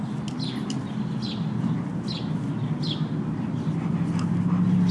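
A bird giving short, falling chirps, one a little more often than every second, over a faint low steady hum.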